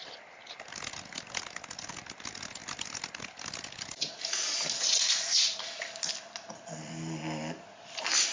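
Laptop keyboard typing, a quick patter of light clicks. About four seconds in it gives way to a pug's loud snorting breaths, twice, with a short pitched grunt between them.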